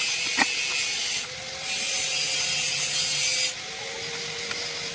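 Hex key turning a small set screw on a metal drill stand's carriage, giving a few light metallic clicks, over a steady high hiss that drops away briefly twice.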